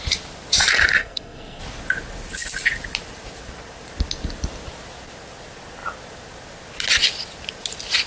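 Clear slime with makeup and glitter mixed in, worked by hand, giving short sticky crackles and clicks in a few brief clusters.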